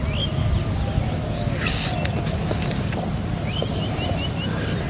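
Outdoor animal ambience: birds calling, with a quick run of five high chirps about four seconds in, over many short repeated calls and a steady high-pitched hum.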